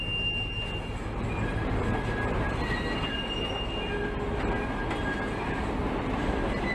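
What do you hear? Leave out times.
Passenger carriages of a diesel-hauled train rolling slowly past with a steady rumble and rattle of running gear. Their steel wheels give off short, high-pitched squeals that come and go again and again.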